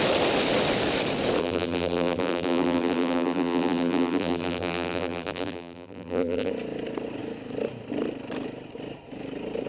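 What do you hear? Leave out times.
Enduro dirt bike engine heard from the moving bike, rising and falling with the throttle along a rough trail, with wind rushing on the microphone.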